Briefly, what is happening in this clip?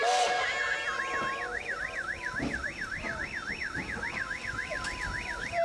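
Steam locomotive whistle blowing.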